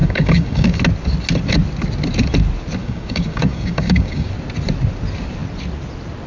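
Irregular clicks and knocks, about a dozen sharp ones in the first four seconds, growing fainter toward the end.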